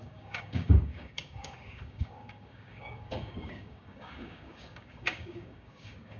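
A low thump about a second in, then scattered light clicks and taps.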